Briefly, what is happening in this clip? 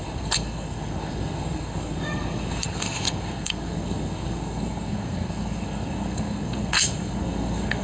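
Sharp, irregular metallic clicks and taps from handling a vintage Industar-29 camera lens, its rings and metal barrel clicking as it is turned in the hands; three clicks stand out as louder.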